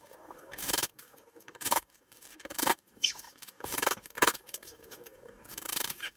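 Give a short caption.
Cordless drill driving screws through drywall into the wall framing.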